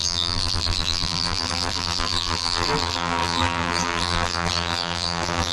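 Many small caged birds chirping and twittering together, a dense run of quick high-pitched chirps, over a steady low hum.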